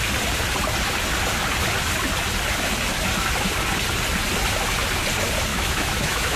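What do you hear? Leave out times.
Steady rush of flowing water, even and unbroken.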